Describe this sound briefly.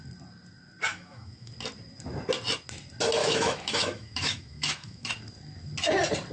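Twig fire burning in an earthen wood-fired stove, giving scattered sharp pops and cracks, with a few irregular clattering knocks.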